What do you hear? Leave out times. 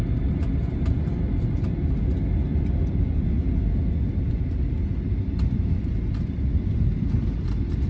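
Steady low rumble of a jet airliner's cabin while it taxis after landing, with the engines running at low taxi power, heard from inside the cabin.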